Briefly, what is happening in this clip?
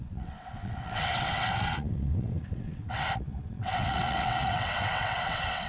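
Vertical end-blown cane flute played in a few breathy held notes with short breaks between them.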